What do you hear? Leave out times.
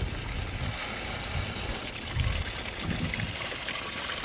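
Water running hard from an open outdoor spigot and splashing into a rubber tub: a steady rushing hiss.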